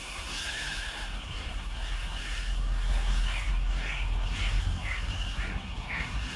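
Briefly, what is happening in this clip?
Tiny 1S whoop quadcopter's brushless motors whining in flight, the pitch rising and falling constantly with throttle, with a few low thumps along the way.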